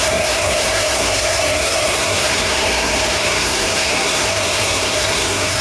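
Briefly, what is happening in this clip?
Canister vacuum cleaner running steadily, a rushing noise with a constant high motor whine.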